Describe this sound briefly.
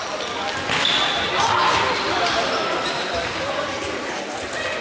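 Indoor football match in a sports hall.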